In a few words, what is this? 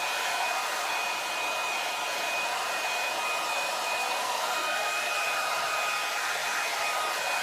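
hair dryer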